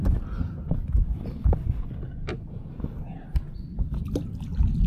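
Irregular knocks and thumps on a small boat's deck and hull as crab-pot rope is handled at the bow, about seven of them over a low rumble.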